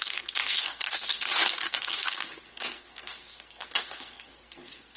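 Foil-lined trading card pack wrapper crinkling as it is torn open and handled, dense for about two and a half seconds, then a few lighter crackles as the cards come out.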